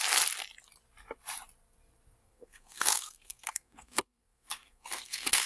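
Plastic packets and crumpled packing paper crinkling and rustling in short bursts as hands rummage in a cardboard shipping box. A sharp click comes a little after four seconds.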